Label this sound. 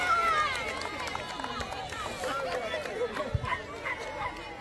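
crowd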